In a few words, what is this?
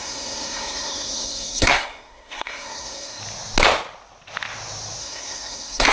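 pistol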